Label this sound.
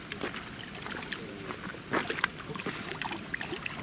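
fish splashing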